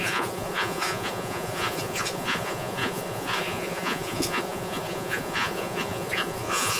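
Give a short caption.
A person eating from ceramic bowls with chopsticks: scattered light clicks and taps of chopsticks against the bowls, chewing, and a few longer rustling, scraping bursts as rice is pushed from the lifted bowl.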